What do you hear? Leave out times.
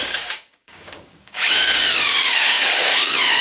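Cordless drill driving a Forstner bit into wood.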